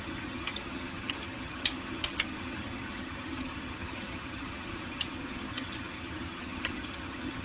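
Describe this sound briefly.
A metal spoon mixing raw chicken slices in a thick marinade in a ceramic bowl.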